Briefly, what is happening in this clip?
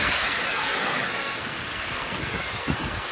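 Blizzard wind rushing through snow-laden spruce forest.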